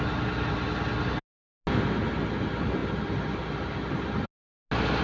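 Boat engine running steadily on board a small supply boat under way. The sound drops out to silence twice, about a second in and again near the end, each time for about half a second.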